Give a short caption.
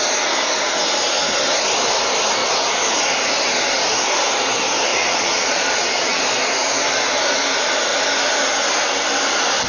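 Handheld hair dryer blowing steadily while it is worked over a wet dog's coat, its tone shifting slightly as the nozzle moves.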